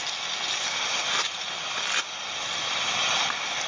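Gas canister stove burner hissing steadily under a pot of cooking pasta, with a few light clicks, the sharpest about three and a half seconds in.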